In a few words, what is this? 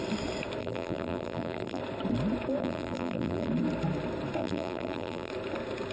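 scuba bubbles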